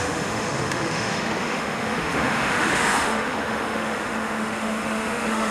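De Havilland Canada Dash 8 Q400 twin-turboprop passing low overhead on landing approach, its engines and propellers making a steady rush with a faint steady hum.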